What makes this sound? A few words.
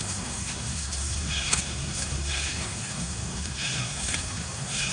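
bird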